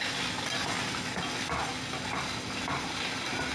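Metal utensils clinking and scraping against a skillet and a stainless steel mixing bowl as cooked chicken is scraped out of the pan and stirred in, about two clinks a second, over a steady sizzling hiss from the hot food.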